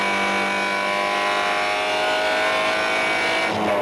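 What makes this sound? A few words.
car engine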